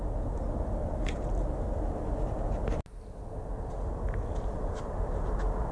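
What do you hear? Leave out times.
Steady low outdoor rumble with a faint droning hum, broken by a few scattered clicks.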